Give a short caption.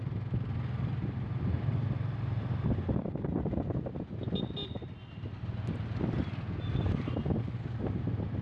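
Motorcycle engine running at a steady cruise, heard from the rider's seat, with town traffic around it.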